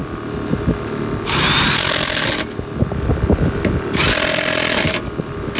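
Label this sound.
impact wrench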